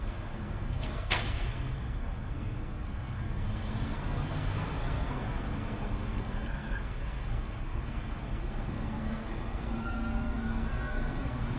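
Road traffic: a low steady rumble of vehicle engines, with a sharp click about a second in.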